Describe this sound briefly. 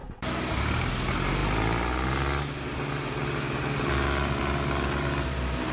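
Diesel tractor engine running.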